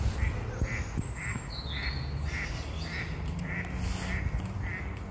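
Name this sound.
animal call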